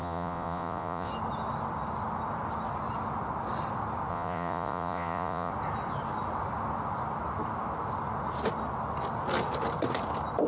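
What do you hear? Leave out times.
Wooden knocks from timber battens being handled on a wooden shed base.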